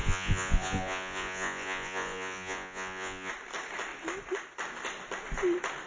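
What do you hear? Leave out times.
Audience applauding, a dense patter of many hands clapping.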